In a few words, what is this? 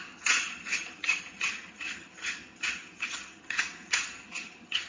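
pepper mill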